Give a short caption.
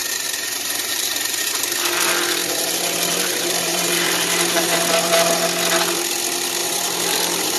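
Milling machine spindle running while an end mill cuts a metal intake adaptor fed by hand.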